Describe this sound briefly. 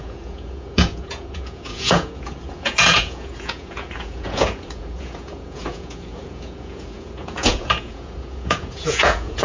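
Irregular knocks and clinks of a kitchen knife on a wooden cutting board and a plate, not a steady chopping rhythm.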